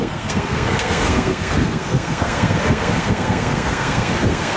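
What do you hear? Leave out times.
Steady low rumbling outdoor noise, heard from a turning Ferris wheel gondola at height.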